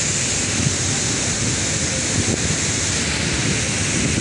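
Steady rush of a rocky-river waterfall, with wind buffeting the phone's microphone.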